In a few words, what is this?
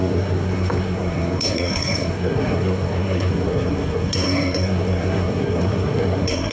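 spoon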